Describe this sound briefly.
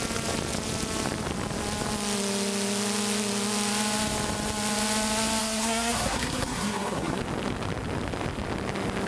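Electric motors and propellers of a radio-controlled aircraft, heard from its onboard camera, humming steadily with a pitch that rises and falls several times as the throttle changes. Wind rushes across the microphone throughout.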